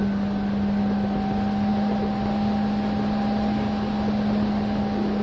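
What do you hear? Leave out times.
Motor and propeller of a radio-controlled model airplane humming at a steady pitch, heard from a camera on board.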